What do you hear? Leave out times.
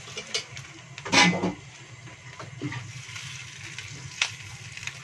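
Water poured into a hot wok of stir-fried greens, sizzling and hissing and dying away steadily.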